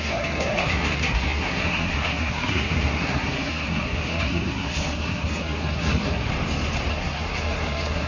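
Intercity coach's diesel engine running as the bus creeps up a steel ramp onto a ferry's car deck, steady and low.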